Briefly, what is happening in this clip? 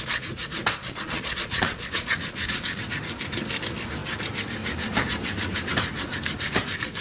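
Angle grinder grinding the steel of a leaf-spring billhook blade: a steady, loud grinding noise.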